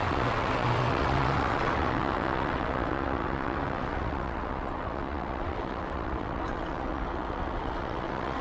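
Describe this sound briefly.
City street traffic: a steady wash of cars and other motor vehicles running, swelling and fading as vehicles pass, with a louder stretch late on.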